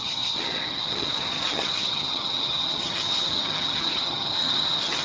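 Crickets chirring steadily at night, one unbroken high-pitched tone.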